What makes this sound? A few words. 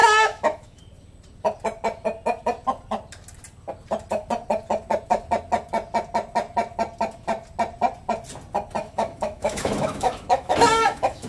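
chicken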